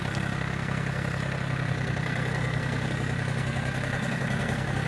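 John Deere 770 compact tractor's three-cylinder diesel engine running steadily.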